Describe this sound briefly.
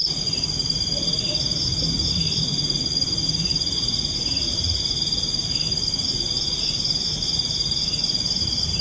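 Tropical forest night chorus: a steady high drone of crickets and other insects.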